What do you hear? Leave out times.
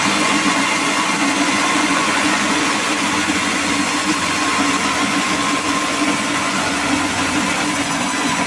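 Band sawmill blade running and cutting through a black acacia log: a steady mechanical whine with a high hissing of the cut.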